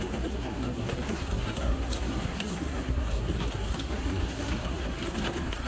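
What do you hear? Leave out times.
Wheels rolling along wooden dock planks: a steady low rumble with scattered clicks and rattles.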